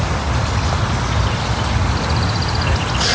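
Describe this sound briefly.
Outdoor garden ambience: a steady low rumble of wind on the microphone.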